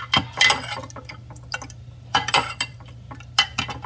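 Metal spoon clinking against the inside of a glass tumbler while stirring borax into warm water to dissolve it. There are a few sharp clinks in small clusters, with a pause of over a second in the middle.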